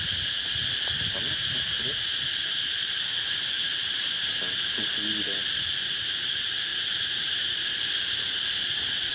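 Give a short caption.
Steady chorus of insects, a continuous high buzzing drone that never lets up, with a few faint short sounds lower down now and then.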